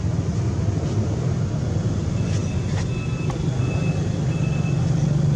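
Steady low rumbling background noise, with a few faint, thin high tones about halfway through.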